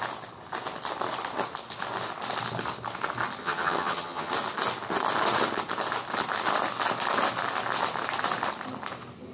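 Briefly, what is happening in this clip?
Plastic courier mailer bag crinkling and rustling as hands work it open and pull out a plastic-wrapped bundle, with a few sharp crackles.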